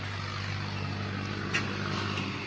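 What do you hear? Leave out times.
Diesel tractor engine running steadily at idle, with sharp metallic clinks over it.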